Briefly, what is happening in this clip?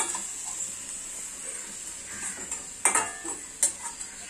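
Chopped carrots and beans with masala sizzling in oil in a stainless steel kadai while a steel spatula stirs them.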